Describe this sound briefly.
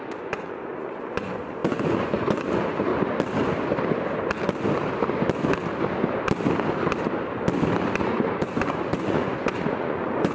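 Celtic Fireworks X-TREME 165-shot firework cake firing from its 20, 25 and 30 mm tubes.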